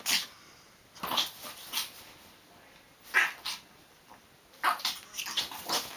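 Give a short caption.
Japanese Chin giving a string of short, sharp yaps and growls as it attacks sofa pillows.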